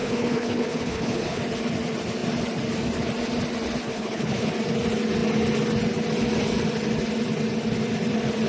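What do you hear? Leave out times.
Matsumoto 1105FE single-cylinder diesel engine running steadily under a load test.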